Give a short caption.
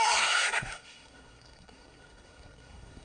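Baby laughing in bursts of giggles.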